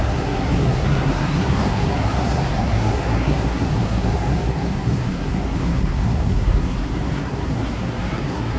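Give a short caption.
City street traffic: a steady rumble of passing cars.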